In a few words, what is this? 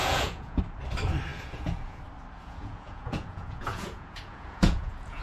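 knocks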